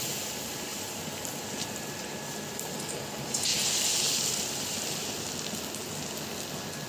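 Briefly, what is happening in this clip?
Batter-coated ash gourd slices deep-frying in hot oil.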